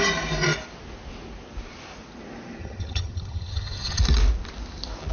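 A chef's knife scraping briefly as it is picked up off a wooden cutting board, then a quieter stretch, then small crunches and knocks from about three and a half seconds in as the blade cuts through crispy duck breast skin to the board.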